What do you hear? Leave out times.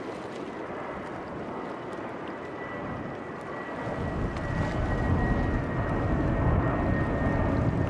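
Airbus A320 jet engines heard from the ground as the airliner passes on approach, gear down: a steady rushing noise with a thin high whine that slides slightly lower.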